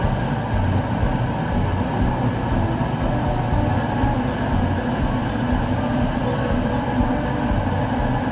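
Steady engine and road noise heard from inside the cab of a vintage Ford pickup cruising at highway speed.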